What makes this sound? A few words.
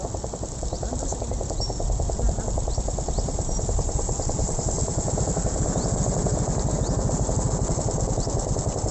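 vehicle engine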